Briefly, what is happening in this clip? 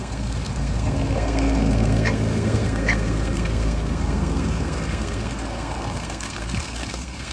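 Muscovy and domestic ducks splashing and bathing in a shallow puddle, with scattered quacks.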